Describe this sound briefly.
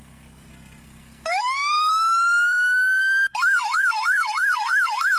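Custom siren on a Mudd-Ox XL 8x8 amphibious ATV run through its tones.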